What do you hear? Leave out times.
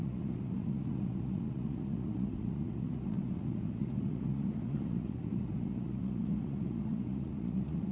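Steady airliner cabin noise as the plane taxis: the engines' low, even drone with a constant hum.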